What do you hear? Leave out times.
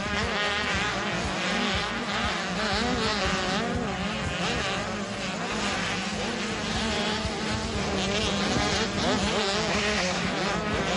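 Several 85cc two-stroke motocross bikes racing, their engines revving up and down continuously as they ride the track.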